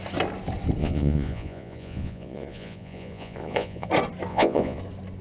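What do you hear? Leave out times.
Wooden pen gate being worked by hand.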